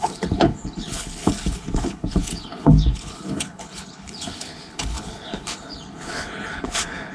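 Scattered clicks and knocks of plastic trim being handled and pushed into place on a car's scuttle area, with one louder knock about two and a half seconds in.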